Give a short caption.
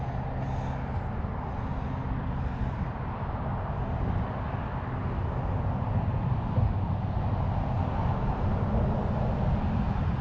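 Steady low rumble of passing road traffic.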